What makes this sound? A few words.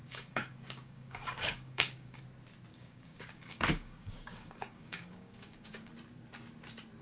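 card pack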